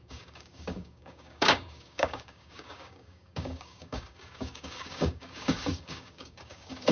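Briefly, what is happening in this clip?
Handling noises from bookshelf speaker cabinets being moved and set down on a wooden shelf.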